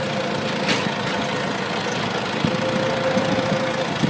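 Forklift engine running while the forks lift a loaded pallet, with a steady whine at the start and again for about a second and a half in the second half.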